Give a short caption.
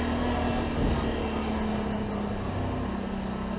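Can-Am quad's V-twin engine running under way, its note rising and falling with the throttle.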